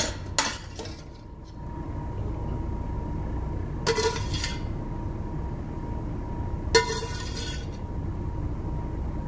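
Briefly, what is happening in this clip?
Metal cookware clinking and knocking: a spoon and a steel pot striking a metal baking pan a dozen or so times, some in quick clusters. Under it runs a steady low machinery hum with a faint high tone.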